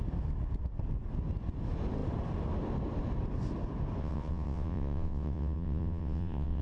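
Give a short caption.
Wind rushing over the camera microphone of a paraglider in flight, a steady loud rumble.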